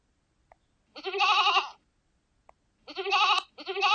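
Goat bleating: three quavering bleats, the last two close together.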